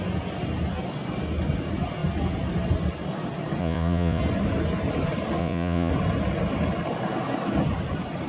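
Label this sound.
airboat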